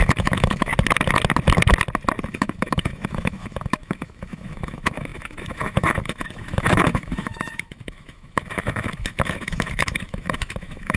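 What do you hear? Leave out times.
Trek Cobia mountain bike ridden fast down a dirt forest trail: tyres rolling over the ground and the bike rattling and clattering over bumps, in dense clicks that come and go in rough patches. Wind rushes over the camera microphone.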